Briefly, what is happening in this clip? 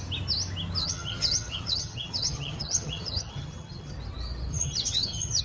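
Cinereous tit (glatik batu) singing: short phrases of four to eight quick, high, sharply repeated notes.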